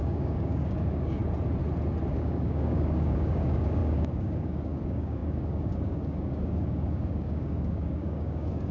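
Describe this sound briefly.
Steady cabin noise of a Boeing 737-900ER at cruise, the even rush of airflow and its CFM56 engines heard inside the cabin.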